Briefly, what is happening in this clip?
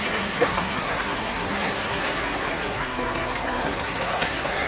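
Koi pond water running steadily, a continuous trickle with a few faint knocks.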